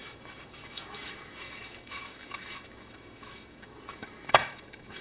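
Kitchen knife cutting around an avocado and the fruit being twisted apart over a wooden cutting board: soft scraping and handling with small clicks, and one sharp knock about four seconds in.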